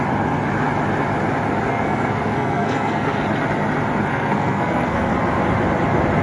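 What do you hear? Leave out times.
Fifth-generation Dodge Ram pickup doing a burnout: engine held at high revs while its 35x13.50 rear tyres on 24-inch wheels spin on the pavement, a loud, steady, unbroken noise.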